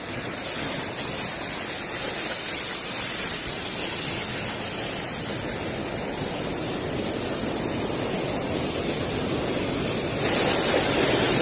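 Mountain stream rushing over rock cascades: a steady noise of falling water that gets louder about nine and a half seconds in.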